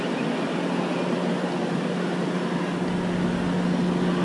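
A steady engine drone with a constant low hum over a noisy rushing background, with a deeper rumble swelling about three seconds in.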